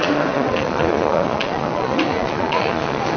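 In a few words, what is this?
clicks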